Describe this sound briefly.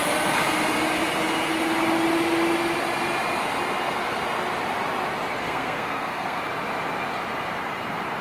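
Merseyrail electric multiple unit accelerating, its traction motors whining with a slowly rising pitch over the running noise of the train.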